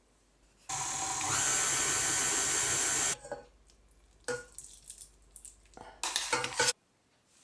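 Stand mixer motor running as its dough hook kneads a heavy dough, with a steady whine that steps up in pitch shortly after it starts. Then a spoon clinks and scrapes against a metal bowl, and the mixer runs again briefly near the end.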